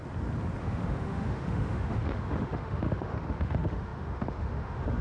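Wind buffeting the microphone from a moving car, in irregular gusts over the low rumble of the car on the road.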